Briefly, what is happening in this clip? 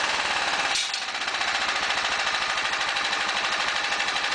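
Riding-mower engine, swapped into a John Deere 160 from a 170, idling unevenly.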